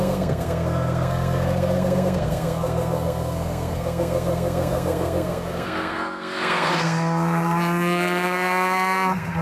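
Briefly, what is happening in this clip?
Millington Diamond 2.7 four-cylinder twin-cam engine in an MST Mk2, pulling at fairly steady revs.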